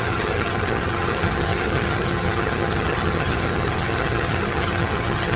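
Steady bubbling hiss of a pot of noodles cooking in boiling salted water on a gas stove, with one light knock near the end.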